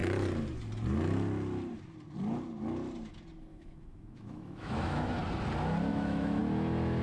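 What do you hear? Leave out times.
Class 6100 off-road race truck's engine heard from inside the cab, revving up and falling back again and again as the throttle is worked through the course, over a constant rattling drivetrain and chassis noise.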